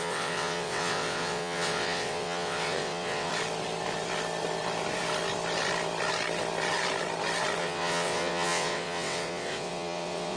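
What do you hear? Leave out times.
Steady machine hum.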